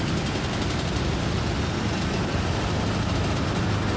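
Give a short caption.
Road traffic: a tour coach's engine running as it drives through a hairpin bend, mixed with passing motorcycles. The low rumble is steady throughout.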